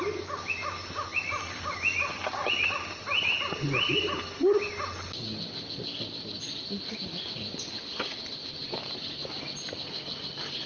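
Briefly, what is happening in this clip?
Motmots calling.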